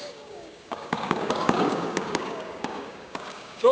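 Two people scuffling on foam floor mats in a grappling move: a quick run of sharp slaps and knocks with rustling of bodies and clothing, starting about a second in and lasting a couple of seconds.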